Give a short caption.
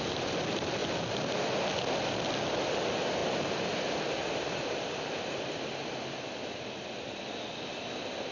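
Wind rushing over a bike-mounted microphone on a moving Triumph Street Triple, with its 675 cc three-cylinder engine running underneath.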